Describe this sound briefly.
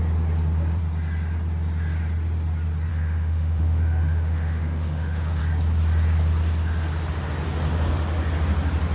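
Narrowboat's diesel engine running steadily while cruising, a low even hum.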